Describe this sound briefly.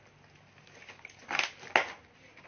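Footsteps crunching on scattered plastic, cardboard and scrap debris.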